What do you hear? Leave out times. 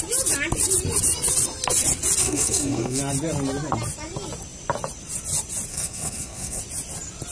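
A round hand-held grinding stone rubbed back and forth over a flat stone slab (a Nepali silauto and lohoro), crushing chillies and spices in quick, repeated scraping strokes. There are two spells of grinding.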